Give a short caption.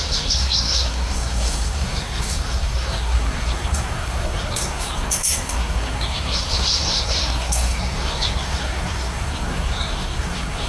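Pressure cooker whistle blowing.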